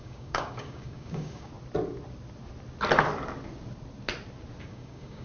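A few light knocks and clicks of small items being picked up and set down on a desk, the loudest about three seconds in, over a low room hum.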